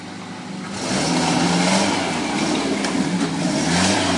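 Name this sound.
SUV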